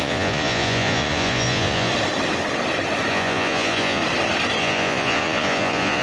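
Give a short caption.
Freight train cars rolling past.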